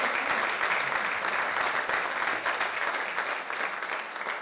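Audience applauding, a dense steady clapping that eases slightly toward the end.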